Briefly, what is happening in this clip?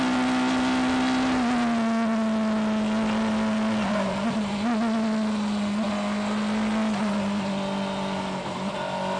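Onboard sound of a Formula Two single-seater's Audi-based 1.8-litre turbocharged four-cylinder engine running near full revs.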